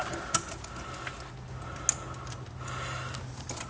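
A few faint, sharp clicks and light taps of hands handling the plastic charge pipe, hose and connector in a truck's engine bay, over a faint steady low hum.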